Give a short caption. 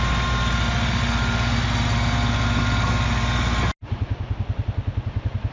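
Compact diesel tractor engine running steadily under load as it drags a back blade along a dirt road to grade it.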